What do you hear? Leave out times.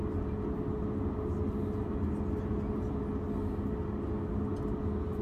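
The Boeing 737 MAX 8's CFM LEAP-1B turbofan engines running, heard inside the cabin. It is a steady drone: a low rumble with two held humming tones, unchanging as the airliner rolls along the runway.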